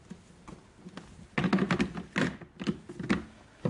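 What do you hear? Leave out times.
A coiled mains power cable and its plug being handled and set down on a plastic enclosure.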